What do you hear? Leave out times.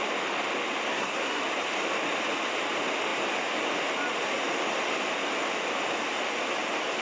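Iguazu Falls' huge waterfall, a loud, dense, steady rushing of falling water.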